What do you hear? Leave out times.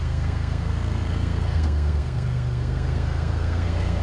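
Side-by-side UTV's engine running steadily as it rolls slowly along a dirt road, with a low drone and a few brief changes in throttle.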